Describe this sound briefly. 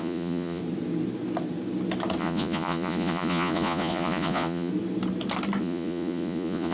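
Typing on a computer keyboard.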